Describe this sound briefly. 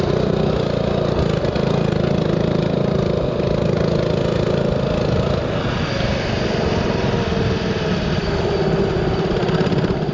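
Small single-cylinder four-stroke engine of a 97cc Baja mini bike running under throttle while ridden, a fast rattling train of firing pulses whose pitch rises and falls with the throttle, with wind noise on the microphone.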